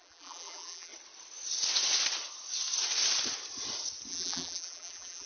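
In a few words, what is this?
rustling grass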